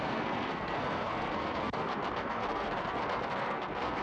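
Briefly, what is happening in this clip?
Rapid, continuous gunfire from agents shooting at targets on a firing range, dense and crackling under heavy old-soundtrack hiss.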